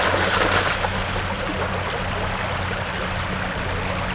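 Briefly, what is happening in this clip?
Shallow creek rapids running.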